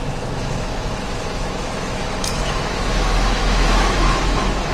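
Steady background rumble and hiss, like traffic noise, getting louder about three seconds in, with one sharp click about halfway through.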